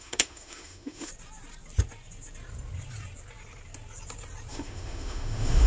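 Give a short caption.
Scattered clicks and light knocks from hands working on the circuit board and wiring inside an opened CRT television.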